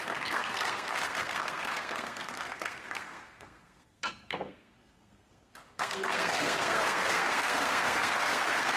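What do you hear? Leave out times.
Snooker crowd applauding in three spells.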